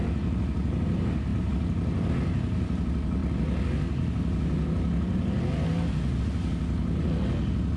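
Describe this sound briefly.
Lifted Polaris ATV on portal gear lifts running hard at steady revs while its mud tyres spin and churn in deep mud and water.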